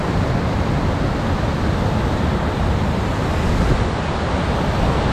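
Fast river water rushing over rocks in the rapids below a dam spillway, a steady, unbroken rush heaviest in the low end.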